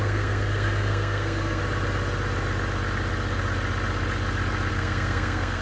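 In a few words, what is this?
diesel engine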